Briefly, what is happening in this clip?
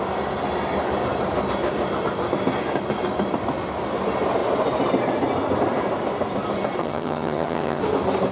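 Loaded coal gondolas of a freight train rolling past, with a steady clickety-clack of wheels over the rail joints.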